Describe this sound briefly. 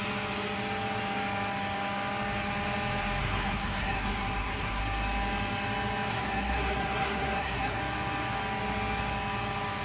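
Steady machine drone of a running motor, holding several constant pitches over an even hiss.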